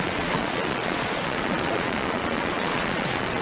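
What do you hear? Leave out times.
Rushing whitewater of a river rapid running close around a kayak.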